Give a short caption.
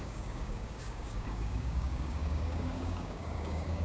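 Heavy diesel machinery running with a steady low rumble, its engine pitch rising and falling at times, and a few scattered clanks.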